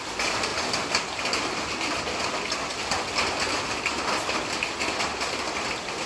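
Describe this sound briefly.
Monsoon rain falling steadily: an even hiss of rain with many small drop hits on surfaces.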